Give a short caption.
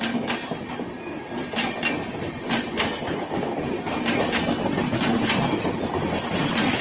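Indian Railways express train coaches passing close by: a continuous rumble of wheels on rail, broken by many sharp clicks and clatters as the bogies run over rail joints.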